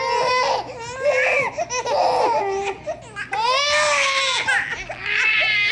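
Twin baby girls crying together, with one wail overlapping the other. The cries rise and fall in pitch, and the longest runs about a second near the middle.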